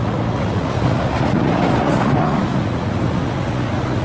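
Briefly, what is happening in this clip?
Heavy diesel engine running steadily.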